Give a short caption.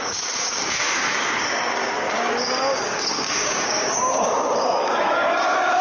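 Live ball hockey play in a large indoor arena: repeated sharp clacks of sticks, ball, floor and boards, mixed with players' indistinct shouts, all echoing in the hall.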